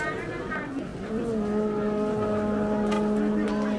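Voices, then about a second in a long, steady note on one pitch begins with a short upward slide and is held for about three seconds.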